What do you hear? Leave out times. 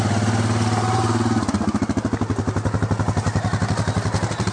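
A motor vehicle's engine running close by with a steady low throb and a fast, even beat.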